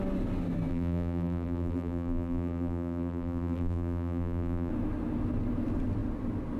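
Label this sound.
car engine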